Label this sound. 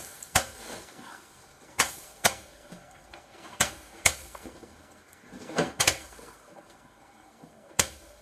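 firework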